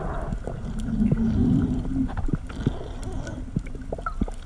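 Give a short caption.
Scuba diver breathing through a regulator underwater.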